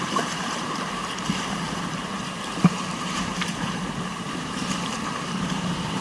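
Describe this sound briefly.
Whitewater river rushing steadily, a continuous noisy wash that swells a little mid-way, with a few short knocks.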